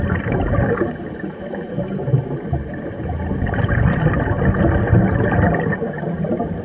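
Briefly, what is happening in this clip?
Underwater recording of scuba divers' exhaled regulator bubbles: irregular gurgling and rumbling that swells and fades in waves, with a faint steady high tone underneath.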